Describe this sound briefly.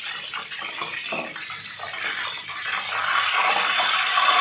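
Whole chicken deep-frying in hot oil in a large aluminium pot, the oil sizzling and bubbling steadily over a high flame to brown the skin.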